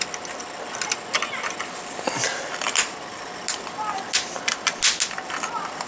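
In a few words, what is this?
electrical arcing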